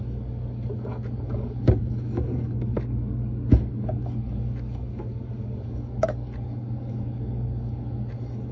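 Paper cups being pulled from a stacked dispenser and set on a counter: three sharp clicks and knocks, about one and a half, three and a half and five and a half seconds in, over a steady low machine hum.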